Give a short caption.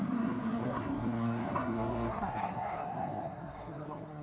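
Drift car engines revving hard up and down over and over, with tyre squeal from the cars sliding.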